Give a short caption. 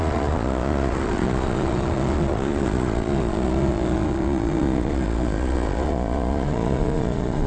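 2015 Yamaha R1's crossplane inline-four engine under way, its pitch rising and falling as the rider accelerates and eases off.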